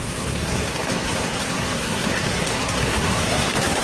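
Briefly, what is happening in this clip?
Freshly landed mackerel tuna thrashing in a beach-seine net on wet sand.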